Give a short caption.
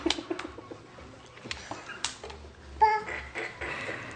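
A toddler chewing banana.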